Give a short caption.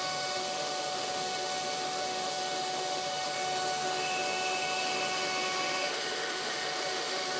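DeWalt router on an X-Carve CNC running at speed while cutting a shallow outline in plywood, with the dust extractor drawing through the bristle dust boot: a steady rushing noise with several high, even whining tones.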